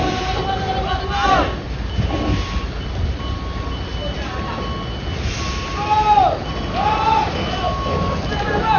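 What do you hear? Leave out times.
Heavy truck's diesel engine running under load while it pulls a lowboy trailer carrying a crawler crane.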